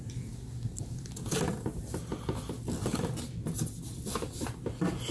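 Cardboard vacuum box being cut open with scissors and handled: scattered short scrapes, tearing and rustling of cardboard and tape, with one sharp knock about four and a half seconds in.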